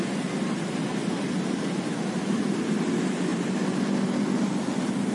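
Steady low rumble of road traffic crossing a nearby bridge, continuous with no breaks.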